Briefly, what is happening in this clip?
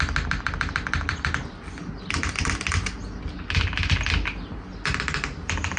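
Alice-layout mechanical keyboards being typed on.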